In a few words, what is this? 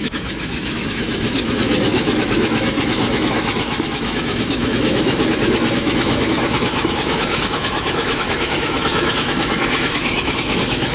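diesel locomotive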